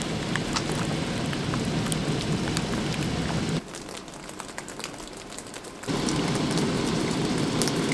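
Maple sap boiling hard in a stainless-steel evaporator pan: a steady bubbling hiss peppered with small pops. It drops much quieter for about two seconds just past the middle, then comes back.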